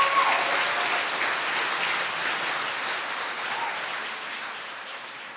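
Audience applauding, fading out steadily.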